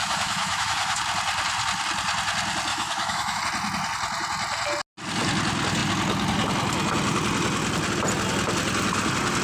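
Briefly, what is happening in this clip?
Engine of a drum concrete mixer running steadily at a roof-slab pour, with a constant low hum under a wide, even noise.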